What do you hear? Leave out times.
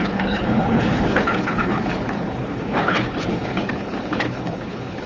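Railway goods wagon rolling along the track, its wheels and running gear clattering with repeated sharp metallic clanks over a steady rumble.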